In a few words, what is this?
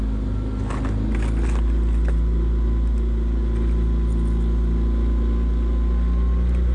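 boat motor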